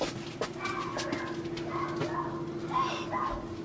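A dog whining in a run of short, high, wavering calls from about a second in.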